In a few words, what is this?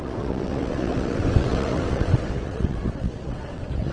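ocean waves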